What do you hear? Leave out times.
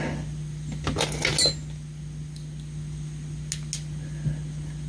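Clatter and clicks of small metal hand tools being handled.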